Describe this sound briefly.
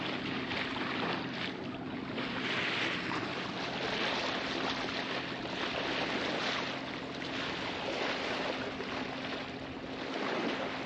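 Water rushing and splashing along a sailboat's hull as it moves, with wind on the microphone. The noise rises and falls gently over a steady low hum.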